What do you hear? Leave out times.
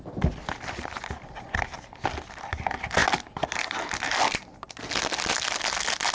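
Hands opening a trading card box and pack: scattered clicks and knocks of cardboard and packaging being handled.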